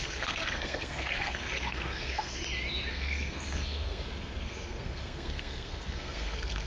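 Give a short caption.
River water running steadily, with bird calls now and then over it.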